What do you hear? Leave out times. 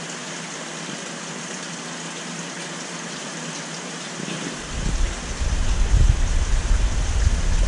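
Wind buffeting the camera microphone.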